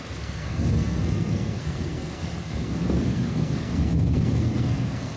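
Thunder rumbling low and rolling during a rain shower, building about half a second in and swelling loudest near the end, over a faint hiss of falling rain.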